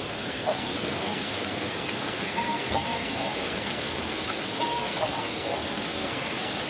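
Insects chirring steadily in a thin high tone over a soft outdoor hiss, with a faint short sound recurring about every two seconds.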